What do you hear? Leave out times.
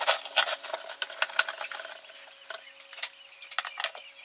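Hand work on rough pallet-wood boards.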